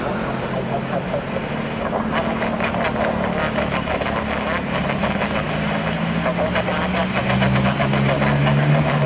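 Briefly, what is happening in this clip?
Saudia Boeing 777's twin jet engines at takeoff thrust during the takeoff roll and initial climb.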